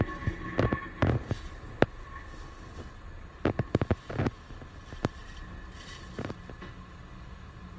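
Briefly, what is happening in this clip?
Falcon 9 first stage's nine Merlin 1D engines heard from the ground during ascent: a low rumble that fades as the rocket climbs away, with irregular sharp crackles and pops.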